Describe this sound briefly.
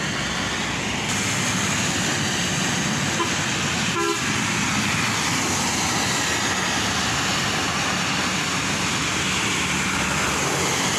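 Vehicles passing on a rain-soaked road, tyres swishing through water under steady rain noise.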